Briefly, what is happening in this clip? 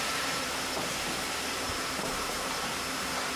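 Large-format roll laminator running.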